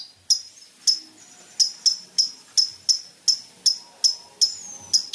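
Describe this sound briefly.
Copper-throated sunbird (kolibri ninja) singing.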